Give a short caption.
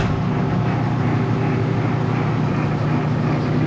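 Metal lathe running with a workpiece spinning in its chuck.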